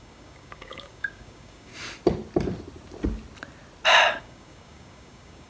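A person drinking from a glass bottle: faint mouth and swallowing ticks, a few short soft knocks two to three seconds in, and a breathy exhale about four seconds in, the loudest sound.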